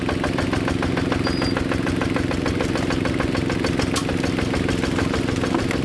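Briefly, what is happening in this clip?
Two-wheel hand tractor's single-cylinder diesel engine running steadily with a fast chug.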